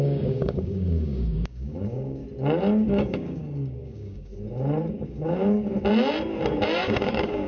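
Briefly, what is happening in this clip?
Infiniti FX35's 3.5-litre V6 through an ARK GRiP cat-back exhaust with a test pipe in place of the catalytic converter.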